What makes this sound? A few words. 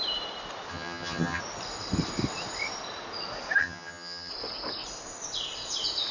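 songbird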